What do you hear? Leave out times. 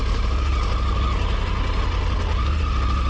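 Triumph Tiger 900's three-cylinder engine running as the motorcycle rides over a rough, muddy dirt track. Its pitch wavers up and down a little with the throttle, over a steady low rumble.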